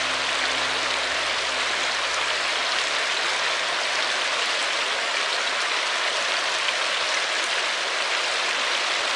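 Mountain river rapids rushing over boulders: a steady, even roar of white water.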